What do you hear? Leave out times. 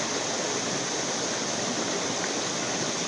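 River water rushing steadily in a shallow stream, an even, unbroken hiss.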